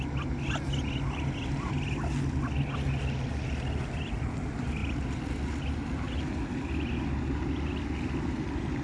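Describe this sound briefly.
Muscovy ducklings peeping softly while they peck at feed, over a steady low rumble.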